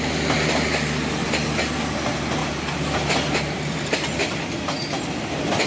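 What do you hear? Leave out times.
Passenger coaches of a train rolling past, their wheels clicking irregularly over the rail joints.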